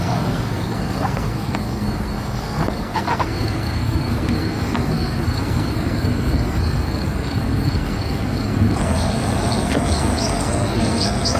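Insects singing: a steady, finely pulsed high trill, with a second, higher trill taking over about three-quarters of the way through. A few sharp knocks from a knife cutting mushrooms on a wooden board.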